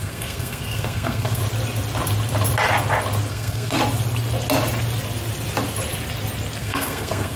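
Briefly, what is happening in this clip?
Prawns and green chillies sizzling in oil in a nonstick frying pan, stirred with a metal spoon that scrapes and knocks against the pan again and again.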